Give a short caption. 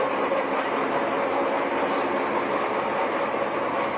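Diesel railcar's engine running steadily while the train stands at the platform.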